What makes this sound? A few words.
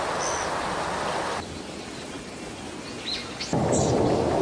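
songbird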